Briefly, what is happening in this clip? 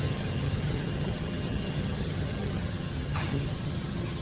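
Steady low hum and rumble of a large engine-repair shop hall.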